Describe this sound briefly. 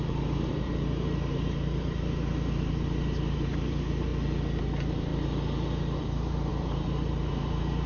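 Drain jetter's engine and pump running steadily at a constant pitch while the jetter hose is fed into the drain.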